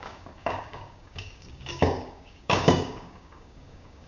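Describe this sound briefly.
Metal climbing hardware, carabiner and rope device, clinking and clacking as it is handled and reset on the rope.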